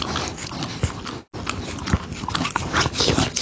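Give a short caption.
Shiba Inu licking and chewing frozen dog ice cream from a small cup close to the microphone: an irregular run of wet smacks and crunching bites.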